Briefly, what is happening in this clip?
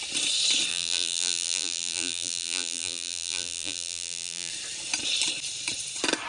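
Chicken pieces sizzling in hot rendered fat in a pot as they are sautéed, with a wooden spoon scraping and knocking against the pot as they are stirred.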